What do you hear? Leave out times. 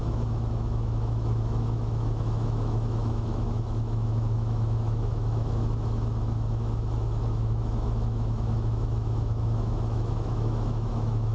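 A 2000 Sea Ray 340 cruiser under way, its engines giving a steady, unbroken low drone with a rushing noise of water and wind over it, heard from inside the boat's canvas-enclosed cockpit.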